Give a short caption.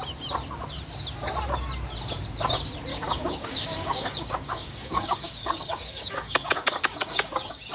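A flock of chickens feeding: hens clucking and chicks peeping throughout.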